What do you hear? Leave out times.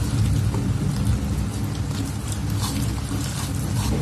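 A hand rubbing wet masala paste into raw chicken drumsticks on a ceramic plate: soft, wet squishing and smearing.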